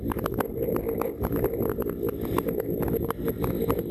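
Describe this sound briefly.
Motorcycle engine running at low speed, heard from the rider's seat.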